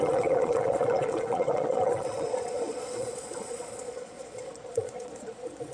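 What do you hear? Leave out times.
Scuba regulator breathing underwater: a hiss on each inhale.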